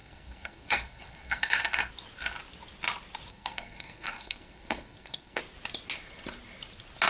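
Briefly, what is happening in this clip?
Crunchy bites and chewing of dry, crumbly edible clay.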